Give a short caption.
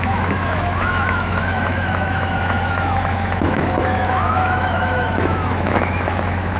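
Distant aerial fireworks shells bursting with sharp bangs.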